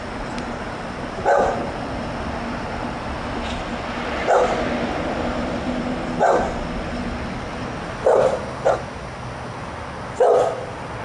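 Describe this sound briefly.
Boxer dog barking outside.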